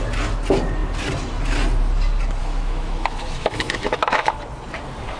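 Tongs and an oiled kitchen towel rubbing and scraping over a barbecue grate at the start, then a few sharp clicks and knocks about three and a half to four and a half seconds in, over a low rumble.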